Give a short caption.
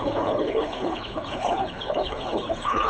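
Seven-day-old chicks peeping in many quick, high chirps while their mother hen clucks low among them.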